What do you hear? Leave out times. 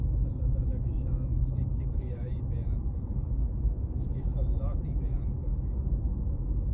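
Steady low rumble of a car travelling along a highway, with faint intermittent voices and short clicks over it.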